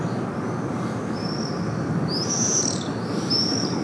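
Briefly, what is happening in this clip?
Swifts screaming overhead: a string of short, shrill, high screams, several arching down in pitch, over a steady low background hum of the city.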